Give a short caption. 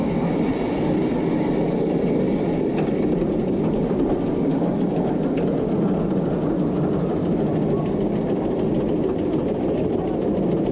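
B&M wing coaster train climbing its chain lift hill.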